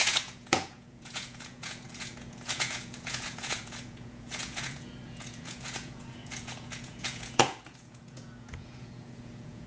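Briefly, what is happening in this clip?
A 3x3 speedcube being turned fast by hand: rapid runs of clicking, clacking plastic as the layers snap round.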